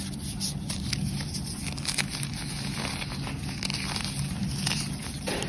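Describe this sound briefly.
Fingers crushing and crumbling chunks of dyed, reformed gym chalk (magnesium carbonate), giving a continuous run of irregular dry crunches and crackles. A steady low hum runs underneath.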